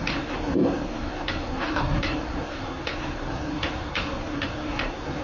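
Chalk tapping and clicking on a chalkboard as words are written: a run of short, irregular clicks, about two a second, with one duller knock about half a second in.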